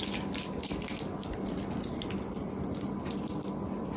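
Bare hands squishing and rubbing a thick, oily spice paste into a whole raw leg of lamb: soft, irregular wet squelches and smacks.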